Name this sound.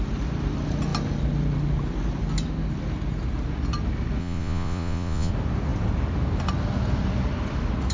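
metal mugs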